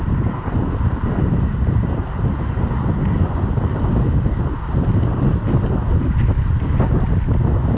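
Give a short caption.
Wind buffeting the microphone of a camera on a moving bicycle, a dense steady rumble.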